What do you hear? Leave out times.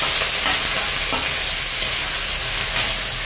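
Pieces of smoked fish (iwak pe) tipped into hot oil and spices in a wok, setting off a loud, steady sizzle that starts at once. A metal spatula scrapes and clinks against the wok several times as the fish is stirred.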